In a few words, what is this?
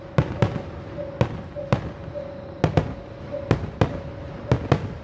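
fireworks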